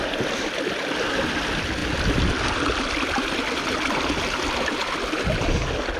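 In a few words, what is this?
stream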